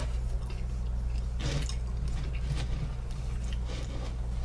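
Mouth chewing mac and cheese pizza close to the microphone, with a few separate wet smacks, over a steady low hum.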